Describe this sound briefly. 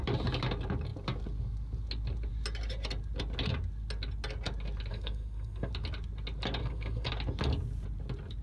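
Irregular metal clicks and clinks as a 9/16 wrench loosens the bolt of a steel hinge pin puller and the tool is worked off a van's side door hinge.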